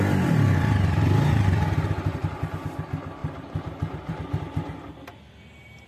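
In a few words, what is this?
motorcycle engine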